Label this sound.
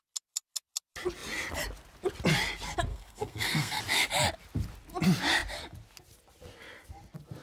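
breathing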